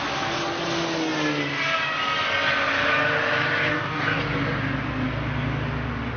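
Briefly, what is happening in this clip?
Car engines on a race circuit, heard from trackside.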